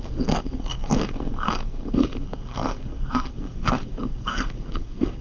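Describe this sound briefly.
Crunchy food being bitten and chewed close to the microphone: a continuous, irregular run of crisp crunches.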